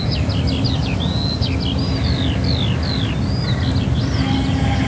...a continuation of the earlier recording made in this beautiful, peaceful field of sheep and birds.
Reading, UK, 1 May 2017, 08:51